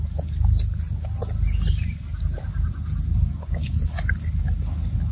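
Long-tailed macaque eating ripe papaya close to the microphone: small wet chewing and smacking clicks over a low rumble, with a steady thin high whine and a couple of short high chirps.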